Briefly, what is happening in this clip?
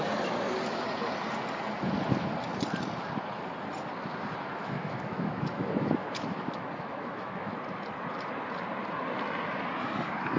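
Road traffic on a multi-lane city street: a steady noise of passing cars that swells and fades as vehicles go by.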